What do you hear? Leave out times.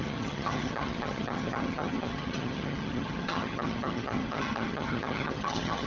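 Commercial kitchen background.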